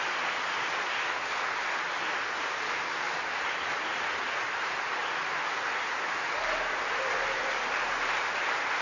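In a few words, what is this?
audience applause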